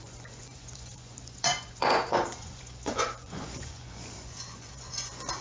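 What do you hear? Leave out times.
A wire whisk stirring rice-flour batter in a bowl, with rapid light clinks of the whisk against the bowl.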